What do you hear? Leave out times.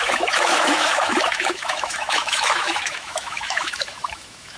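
Hands stirring and groping through shallow muddy water, with irregular sloshing and trickling splashes that come and go.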